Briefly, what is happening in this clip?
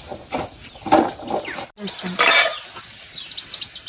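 Birds chirping over and over, with scattered light knocks and clinks of cooking.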